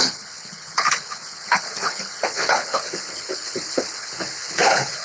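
Thick onion-and-spice paste frying in oil in a metal wok, bubbling and spitting with irregular sharp pops over a steady hiss. The loudest pops come right at the start, about a second in, and twice near the end.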